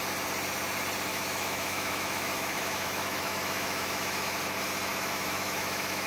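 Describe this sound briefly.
CNC plasma cutting machine running: a steady hiss over an even hum.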